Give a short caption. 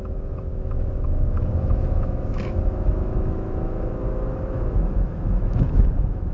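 A car driving, with heavy low road and wind rumble.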